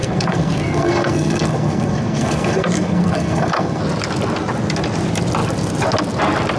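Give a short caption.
A boat engine running steadily, with a few sharp knocks and clicks over it.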